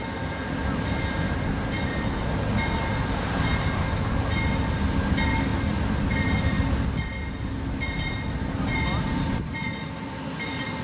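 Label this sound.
diesel locomotive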